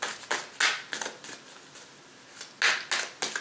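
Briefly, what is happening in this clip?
A deck of tarot cards being shuffled by hand, overhand: quick sharp card snaps and slaps in several short flurries with brief pauses between.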